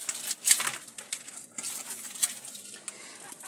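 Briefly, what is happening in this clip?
A group of guinea pigs scrabbling and feeding among dry corn husks.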